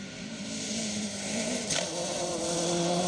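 Rally car engine approaching on a gravel stage, revving hard and growing steadily louder, with a brief drop in revs for a gear change about one and a half seconds in and again near the end.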